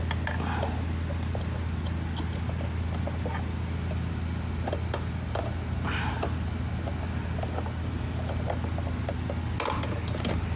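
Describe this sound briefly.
Small scattered clicks and taps of a Phillips screwdriver working a screw into a plastic model locomotive body, with the shell being handled.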